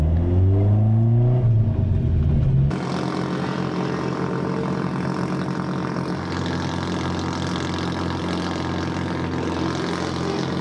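Toyota AE86 Corolla drift car's engine revving up and down. About two and a half seconds in, the sound changes abruptly to the engine running steadily with only small changes in pitch near the end.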